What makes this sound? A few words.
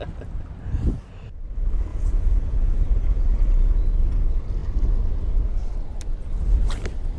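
wind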